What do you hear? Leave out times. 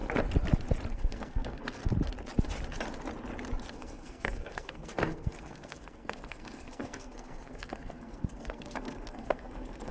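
Mountain bike riding on a dirt trail: tyres rolling over the ground with scattered knocks and rattles from the bike.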